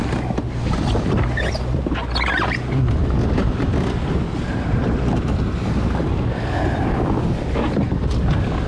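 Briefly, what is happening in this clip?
Sea-Doo Fish Pro jet ski's engine running steadily, with wind on the microphone and water noise around the hull, and a few light knocks.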